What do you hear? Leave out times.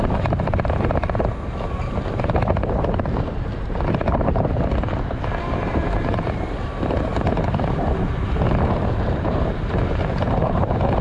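Wind buffeting a handlebar-mounted action camera on a moving bicycle, with the rumble of the tyres on the road and knocks and rattles from bumps shaking the mount.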